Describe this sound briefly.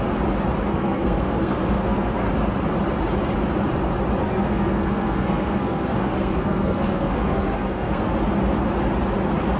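Steady in-flight cabin drone of a Boeing 777-300ER, the constant noise of jet engines and airflow heard from inside the cabin.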